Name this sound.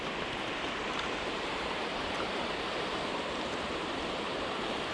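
weir water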